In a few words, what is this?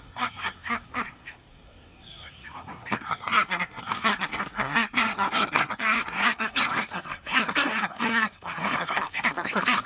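duck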